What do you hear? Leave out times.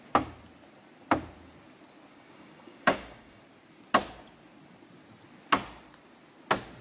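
Axe chopping wood.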